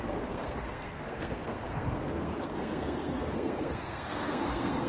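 Steady rushing wind on the microphone of a moving bicycle, with road and passing-traffic noise beneath.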